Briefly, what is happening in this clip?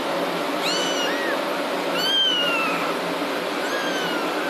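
18-day-old kittens mewing: about five short, high-pitched mews over a steady background hiss.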